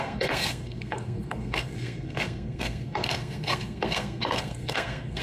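Knife chopping roasted shelled pistachios on a wooden cutting board: a string of irregular, sharp knocks of the blade on the board, about two to three a second.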